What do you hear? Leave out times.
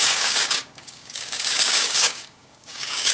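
Aluminium foil crinkling and crumpling in repeated stretches as several wrapped layers are pulled and cut open by hand and with a knife.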